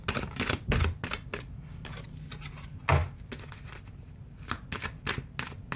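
Tarot cards handled and shuffled by hand, a run of quick, irregular card clicks and flicks, with one louder snap about two and a half seconds in; a card is drawn and laid on the table.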